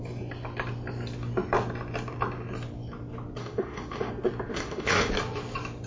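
Screwdriver working the screws of a plastic air-compressor pressure switch cover: light scattered clicks and scrapes of metal on plastic, with one louder clack about four and a half seconds in as the cover is handled.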